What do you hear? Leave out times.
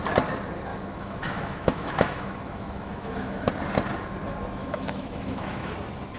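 Automatic cartoning machine running.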